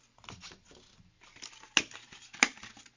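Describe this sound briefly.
A cardboard trading-card hobby box being unwrapped and opened: wrapping tearing and crinkling.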